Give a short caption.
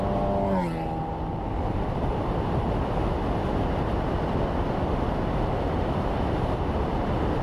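Steady loud wind rushing over the microphone of a handlebar-mounted GoPro as a bicycle rides along at speed, mixed with road noise.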